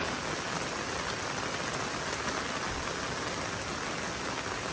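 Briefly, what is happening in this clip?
Steady rain, a dense even hiss.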